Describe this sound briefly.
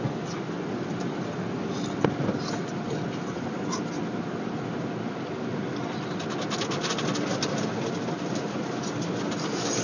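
Automatic car wash heard from inside the car: a steady wash of water spray and brushes over the windshield with a low machinery hum.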